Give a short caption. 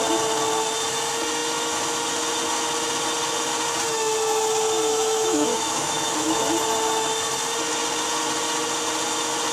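Proxxon MF70 micro milling machine's high-speed spindle motor whining steadily as a 3 mm two-flute carbide end mill cuts a slot in a metal block.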